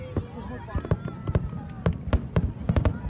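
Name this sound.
fireworks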